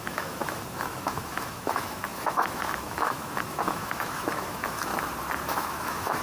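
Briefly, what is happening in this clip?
Footsteps of a person walking over broken brick, concrete rubble and dry grass: an irregular run of light crunching steps, with a few louder ones.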